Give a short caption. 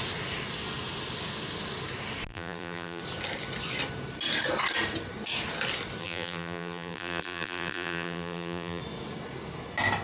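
A metal spatula stirring and scraping against a metal kadai of curry masala that has just been thinned with water, in short groups of quick scrapes.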